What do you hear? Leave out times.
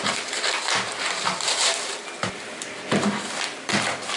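Crinkling and rustling of a blue IKEA woven-plastic shopping bag being handled and folded flat on a wooden desk, in loud crackly stretches. It opens with a couple of knocks as the bag is set down.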